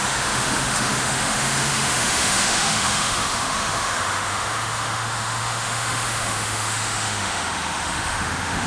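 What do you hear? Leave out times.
Road traffic on a wide multi-lane road: a steady wash of car and tyre noise.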